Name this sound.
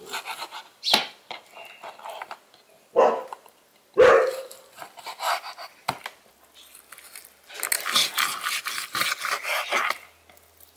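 dog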